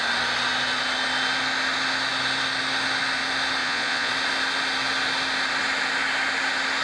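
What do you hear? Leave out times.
Heat gun blowing hot air.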